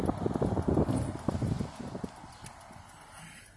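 Low rumble and irregular low thumps from a car being driven, dying away about halfway through to a faint, even background noise.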